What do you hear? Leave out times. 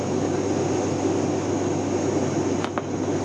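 Steady engine and airflow noise heard inside an airliner cabin in flight after take-off, with a steady low hum.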